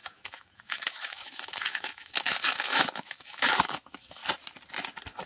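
A Magic: The Gathering booster pack's foil wrapper being torn open by hand, crinkling and ripping in irregular crackles, loudest about two and a half to three and a half seconds in.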